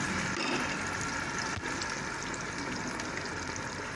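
Sliced onions and blended tomato frying in hot oil in a metal pot: a steady sizzle while a metal spoon stirs, with a single sharp click about two seconds in.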